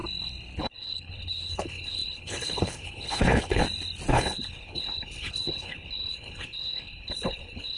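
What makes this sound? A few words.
cast net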